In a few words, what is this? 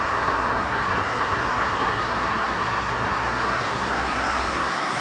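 diesel train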